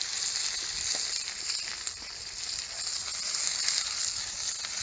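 Vegetables hitting hot oil in a steel wok and sizzling hard as they are stir-fried, a loud, steady hiss with crackling. The sizzle rises sharply right at the start as the food goes in.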